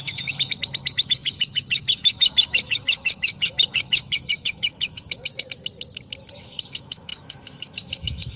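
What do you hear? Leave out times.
Male Fischer's lovebird ngekek.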